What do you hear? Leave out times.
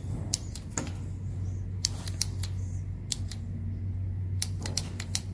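Sharp clicks, often two to four in quick succession, coming at irregular intervals over a low steady hum.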